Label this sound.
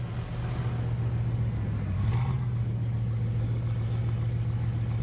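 car engine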